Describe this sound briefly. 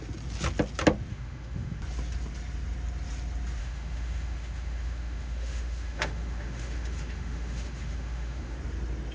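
Steady low motor rumble of a food truck's running machinery, with a thin steady hum over it. A few sharp knocks and clatters stand out.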